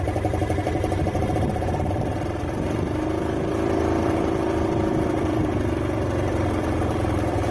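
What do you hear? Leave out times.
Outboard motor running steadily out of the water, with water spraying around its spinning propeller.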